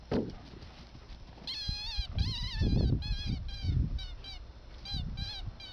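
Rubber chicken dog toy squeaking as a dog chomps it in his mouth: about ten short squawks with a wavering pitch, starting a little under two seconds in.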